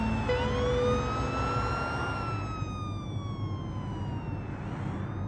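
Police car siren wailing, its pitch sweeping slowly up and down in long rising and falling glides, over a low steady rumble.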